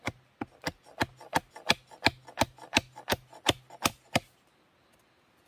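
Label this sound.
machete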